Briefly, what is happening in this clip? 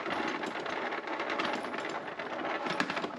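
Commercial salad spinner spinning washed basil and mint leaves, flinging the water off them.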